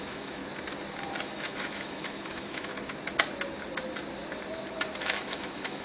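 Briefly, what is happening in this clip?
Mini DaYan + MF8 4x4 plastic speed cube, unmodified and not broken in, being turned by hand during a solve: irregular sharp plastic clicks of layer turns.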